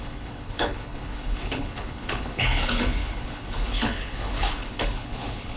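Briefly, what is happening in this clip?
Irregular light clicks and knocks from a person moving about in a small room, over a low steady hum.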